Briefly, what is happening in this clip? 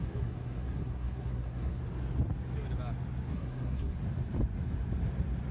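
1963 Ford Falcon Futura's 144 cubic-inch straight-six heard from the driver's seat, first at a low steady idle.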